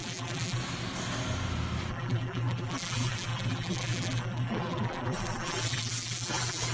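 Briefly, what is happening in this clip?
Machine-shop noise around a powered-up CNC bridge mill: a steady low electrical hum.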